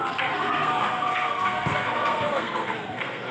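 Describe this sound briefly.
Spectators' voices: many people talking and calling out at once, a steady babble.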